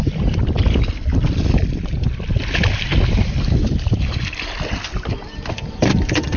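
Wind buffeting the microphone, with a hooked redfish splashing at the surface beside the boat as it is reeled in. A few sharp knocks come near the end.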